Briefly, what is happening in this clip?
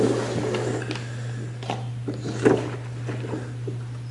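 A steady low hum under faint scattered rustles and knocks of rubber being handled.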